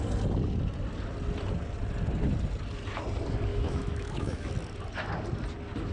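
Wind rumbling on the microphone and water slapping against a small boat's hull on choppy sea, with a few faint short sounds over it.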